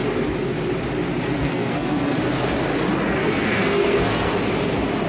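Fire truck going past close by: a loud, steady engine and road noise that builds to its loudest about four seconds in.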